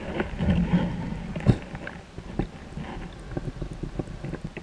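Muffled underwater sound heard through an action camera's waterproof housing: a low rumble with scattered small clicks and knocks, one sharper knock about one and a half seconds in.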